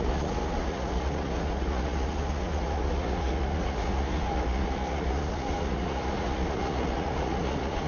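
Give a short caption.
Running noise of an unrenewed Tokyo Metro 02 series train with Toshiba IGBT-VVVF traction equipment, heard from inside the car. A steady rumble of wheels and motors runs with a steady high tone throughout.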